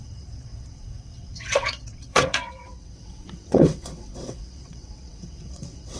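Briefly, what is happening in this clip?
Steel kitchen vessels clinking and knocking now and then, with water poured and dripping from a steel bowl.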